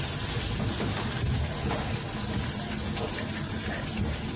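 A spatula stirring thick canned-tomato sauce in a metal saucepan: wet squelching with a few soft knocks of the spatula against the pan.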